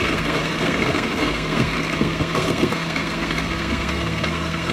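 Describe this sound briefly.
SQ Professional countertop blender switched on and running steadily, its motor blending strawberries, banana and milk into a smoothie.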